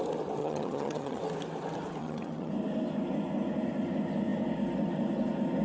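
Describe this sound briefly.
G-scale model trains running on a garden railway: wheels clicking over the rails as coaches roll past.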